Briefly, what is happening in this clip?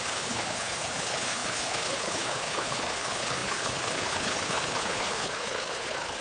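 Light helicopter running on the ground, turbine and turning main rotor giving a steady noisy rush.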